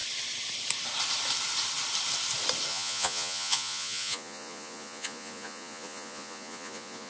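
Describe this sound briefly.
Diced pork sizzling as it fries in a stainless steel pan.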